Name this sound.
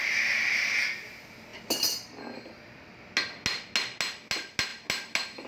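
hammer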